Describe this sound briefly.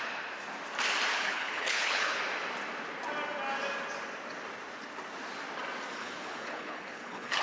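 Ice hockey play: skate blades scraping and carving across the ice in a rising and falling hiss, broken by several sharp knocks of sticks and puck.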